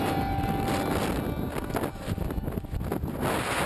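Wind buffeting the camera's microphone during a parachute descent under canopy: a loud, steady rumbling rush with no clear pitch.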